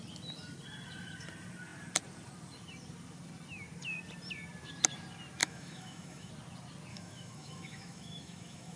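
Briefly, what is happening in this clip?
Outdoor field ambience: a steady low rumble with small birds chirping intermittently, broken by a few sharp clicks.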